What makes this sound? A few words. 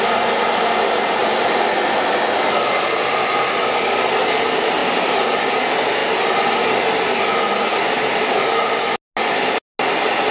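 drone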